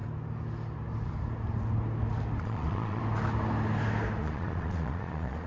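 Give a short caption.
City street traffic: a motor vehicle's engine running close by.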